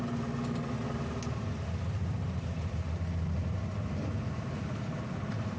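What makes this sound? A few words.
boat engine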